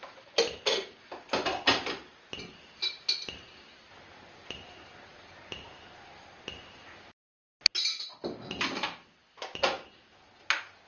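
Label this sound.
foley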